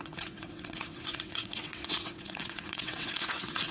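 Foil trading card pack wrapper crinkling in the hands as the cards are worked out of it, in scattered crackles that grow busier about three seconds in.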